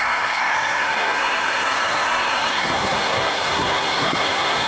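York split air conditioner running just after being switched on, now working properly: a steady rushing whir with several steady whining tones, and one sharp click about a second in.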